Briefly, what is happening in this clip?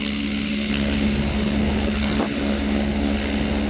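Air ambulance helicopter running on the ground with its main rotor turning and engines whining at a steady pitch.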